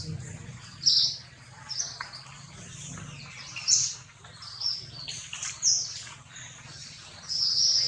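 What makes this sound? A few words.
bird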